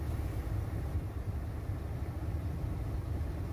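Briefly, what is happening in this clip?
Truck engine idling steadily in stop-and-go traffic, heard from inside the cab as an even low rumble.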